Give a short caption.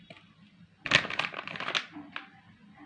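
Clear plastic packaging crinkling in several bursts as a packet of makeup powder puffs is opened and handled.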